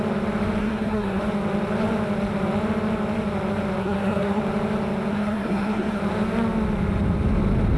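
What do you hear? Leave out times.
A camera drone's electric motors and propellers, heard from its onboard camera: a steady whirring hum, with wind rushing over the microphone.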